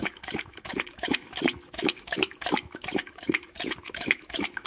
Large Dog Drinking
Male labrador retriever drinking water without panting.
drinking, lap, Dog